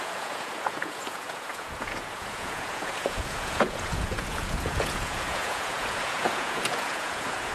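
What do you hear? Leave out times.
Small wind-driven waves splashing and lapping at the shore and against the canoe, many short splashes over a steady wash of water and wind.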